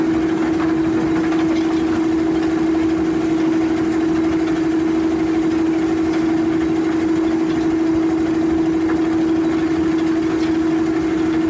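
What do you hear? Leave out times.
Mobile screening plant running steadily at a constant speed: an unchanging engine drone with a strong steady hum.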